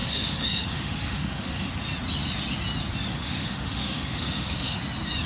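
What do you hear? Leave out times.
Steady rushing of a waterfall in flood after heavy rain, a noise she calls very loud, with birds chirping over it throughout.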